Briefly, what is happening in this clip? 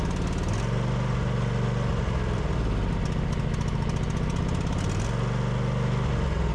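Snapper LT200 riding mower engine running steadily.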